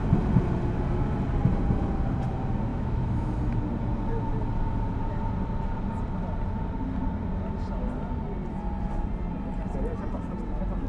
Greifenhagener Brücke, Greifenhagener Str., Berlin, Deutschland - masking game
masking_game - late saturday afternoon next to the stairs down to the s-bahn tracks on the small pedestrian bridge over the s-bahn: in time with the timetables, the incoming and outgoing trains mask the accordion player not far away and the generally gentle atmosphere....and the announcement at the beginning marks our special time..